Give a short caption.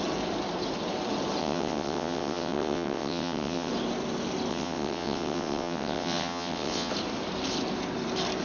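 Garden hose spraying a jet of water onto the condenser coil and mesh grille of a switched-off window air conditioner, a steady hiss and splatter of water on metal, washing out the dust that clogs the coil. A faint steady hum runs underneath.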